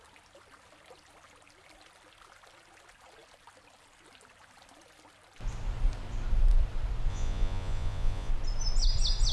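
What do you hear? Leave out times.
Outdoor ambience: a heavy low rumble of wind on the microphone.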